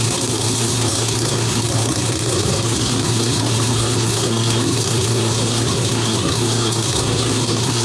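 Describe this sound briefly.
Hansa wood chipper running steadily while half-dead tree branches are fed through and chipped. Its steady drone wavers briefly a couple of times.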